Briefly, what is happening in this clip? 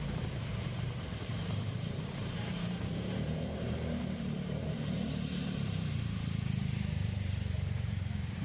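Rainy city street ambience dominated by traffic: vehicles rumbling past in overlapping waves over a steady hiss of tyres and rain on the wet road.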